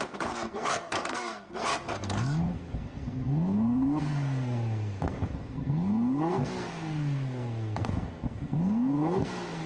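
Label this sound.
car engine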